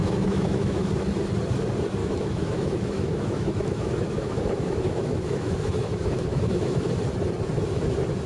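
2001 Super Air Nautique wakeboard boat's inboard engine exhaust running steadily at towing speed, mixed with the rush of the wake and wind on the microphone.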